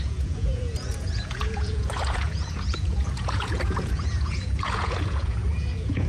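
Water sloshing and splashing in short bursts, as from handling a fishing net in shallow water, over a steady low rumble, with a sharp knock about six seconds in.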